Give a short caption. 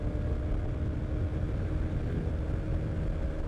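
Motorcycle engine running at a steady speed while riding, with wind and road rumble on the microphone.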